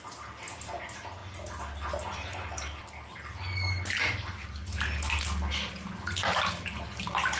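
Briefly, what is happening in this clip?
Water sloshing and splashing in irregular bursts as hands rub and turn cut fish steaks in a pot of water, washing them.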